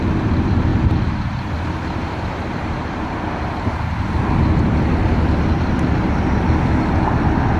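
Diesel engine of a truck-mounted 75-ton crane running steadily while lifting, dipping slightly for a few seconds and getting louder again about four seconds in, over city traffic noise.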